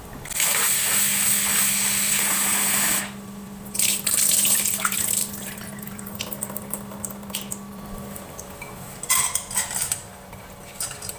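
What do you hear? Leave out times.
Kitchen tap running into a bowl of red lentils in the sink as they are rinsed.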